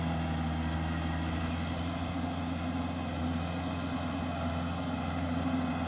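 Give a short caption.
Kubota L4508 tractor's diesel engine running steadily under load as it drives a rotavator through a flooded paddy field.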